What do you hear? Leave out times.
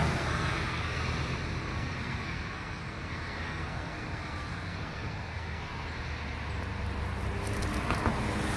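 Steady low rumble of background noise, like road traffic, with no peacock call.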